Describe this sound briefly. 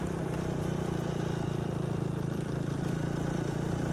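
Motorcycle engine running steadily under way, heard from the rider's own bike, over a continuous rush of road and air noise.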